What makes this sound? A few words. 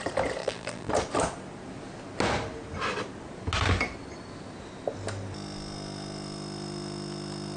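coffee machine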